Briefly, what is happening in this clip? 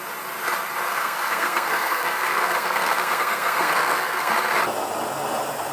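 LPG heating torch burning steadily, its gas flame giving a constant hiss as it heats copper in a covered crucible.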